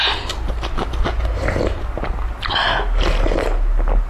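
Close-miked eating sounds of a person chewing noodle soup: wet chewing clicks and smacks, with two short hissy sucking sounds near the start and a little under three seconds in, over a steady low hum.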